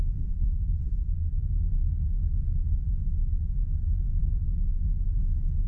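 Steady low rumble of a car's engine and road noise heard from inside the moving car.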